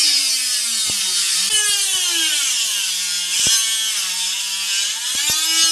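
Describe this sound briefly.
Short scratchy strokes of a marker drawn across the rusty steel of a helmet shell. After a brief pause, a handheld rotary tool with a cut-off disc starts cutting into the steel helmet shell, its whine sagging in pitch as the disc bites and rising again as it eases off, over a steady grinding hiss.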